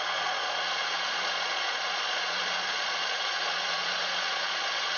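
Compressed air at 75 PSI driving a DIY air turbine: a loud, steady rushing hiss with a high whine over it. The air cuts off suddenly about four and a half seconds in, leaving quieter rattling and a few knocks.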